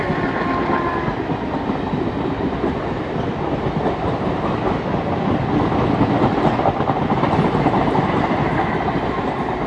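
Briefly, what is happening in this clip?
Passenger coaches rolling past at speed, wheels clattering over rail joints.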